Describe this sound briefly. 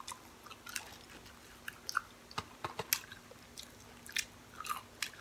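Close-miked chewing of Burger King French fries.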